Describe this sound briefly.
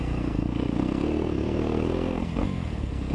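Off-road vehicle engine running loud on a trail, its pitch climbing and falling again and again as the throttle is opened and eased.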